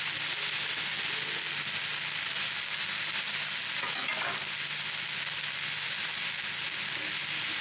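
A mixed-sprouts dosa frying on a hot tawa, second side down: a steady sizzling hiss over a faint low hum.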